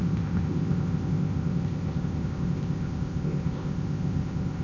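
A steady low hum, like a motor or appliance running in the room.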